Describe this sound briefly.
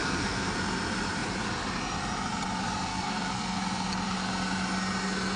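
Food processor motor running steadily, its blade blending a thick mix of soaked garbanzo beans, oats, pecan meal and onion chunks, with a steady low hum under the whir.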